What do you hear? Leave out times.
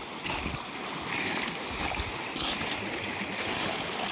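Irregular footsteps of hiking boots crunching and clattering on loose moraine rock, with trekking poles tapping the stones and a small meltwater stream running.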